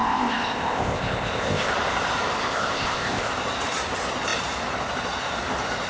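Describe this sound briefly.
Amtrak passenger train led by an ACS-64 electric locomotive passing through at speed.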